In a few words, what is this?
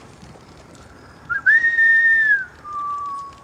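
whistle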